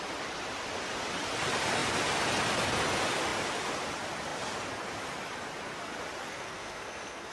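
Ocean surf: a steady rush of water that swells to a peak about two seconds in and then slowly ebbs away.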